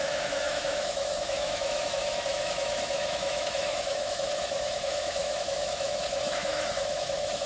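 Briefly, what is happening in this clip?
A small electric motor running with a steady, even hum, with a faint hiss over it.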